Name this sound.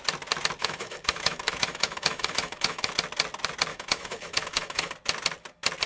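typewriter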